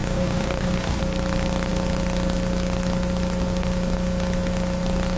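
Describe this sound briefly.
Steady low electrical hum with hiss and faint scattered crackles, and no programme sound: the blank stretch of a taped TV broadcast at its commercial break.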